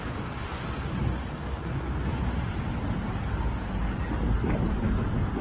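Road traffic, with a double-decker bus driving off up the street, under a steady low rumble of wind buffeting the microphone.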